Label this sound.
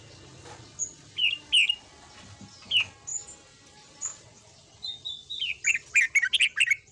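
bulbul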